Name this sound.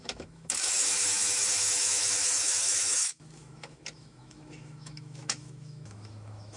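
cordless ratchet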